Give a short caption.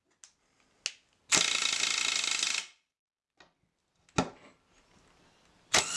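Cordless impact driver hammering in several short bursts as it undoes the bolts holding the mower blades to the blade disc.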